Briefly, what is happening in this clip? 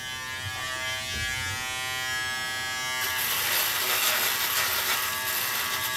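Remington Wetech PF7580 foil shaver running with a steady motor buzz while shaving stubble on the face, a scratchy rasp over the buzz.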